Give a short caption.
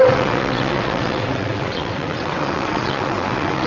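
Changing outdoor sound at a flood.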